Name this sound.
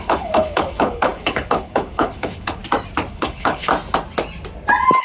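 clapping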